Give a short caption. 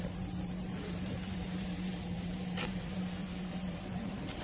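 A steady, high-pitched outdoor chorus of buzzing insects, with a steady low hum underneath and a few faint clicks.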